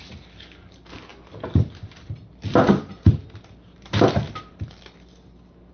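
Dry, papery onion skin being peeled off by hand, crinkling and tearing in several short bursts, with a few light knocks among them.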